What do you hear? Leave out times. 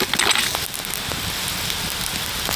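Wood fire crackling, with irregular sharp pops and snaps over a faint hiss.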